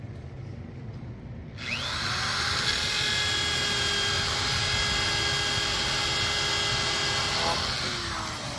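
Handheld high-speed electric power tool spinning up about one and a half seconds in, running with a steady whine for about six seconds, then winding down. It is in use on the car's bodywork, cutting openings for rear brake vents.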